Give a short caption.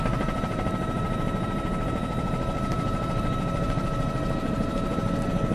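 News helicopter in flight, a steady rapid rotor chop with a constant whine, picked up through the crew's open microphone.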